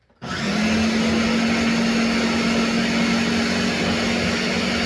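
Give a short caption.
Countertop blender puréeing roasted red peppers and garlic.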